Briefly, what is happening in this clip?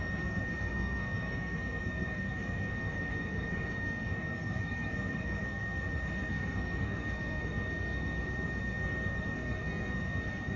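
Airbus H145 twin-engine helicopter in flight, heard on board.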